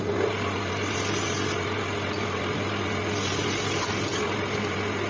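Metal lathe's motor running steadily while the four-jaw chuck is tightened by hand with a chuck key, with a few light metallic clicks near the end.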